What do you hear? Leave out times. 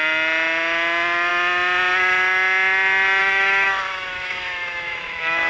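A vintage kart's pair of McCulloch 5.3 cubic-inch two-stroke chainsaw engines at racing speed, climbing in pitch on the straights.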